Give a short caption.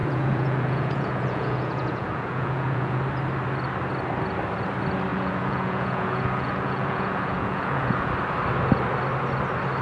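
Heavy Union Pacific freight train crawling upgrade. The freight cars give a steady rumble and clatter on the rails over the low, steady drone of diesel locomotives under load.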